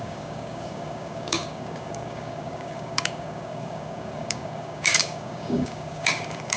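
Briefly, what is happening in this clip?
A spoon clicks and taps sharply against the bowl and pan as thick carrot cake batter is scooped and dolloped, with a few clicks in quick pairs and a softer plop of batter in between, over a faint steady hum.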